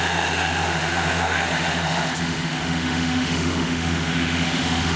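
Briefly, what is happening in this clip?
Paramotor engine and propeller running at high power for the takeoff run, a steady drone heard from a distance.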